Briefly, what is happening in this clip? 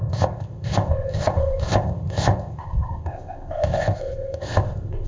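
Kitchen knife chopping an onion on a wooden cutting board.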